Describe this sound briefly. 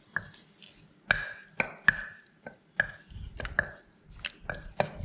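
Wooden pestle knocking in a clay som tam mortar, pounding and mixing the wet dressing of chili, palm sugar, fish sauce, tamarind and lime juice.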